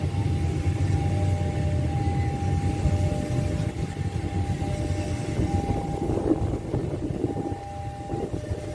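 KRL Commuter Line electric train passing on the rails: a low rumble of wheels and running gear with steady thin tones above it. The rumble eases and turns more uneven in the second half.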